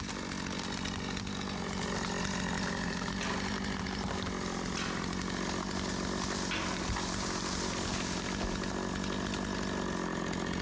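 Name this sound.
chainsaw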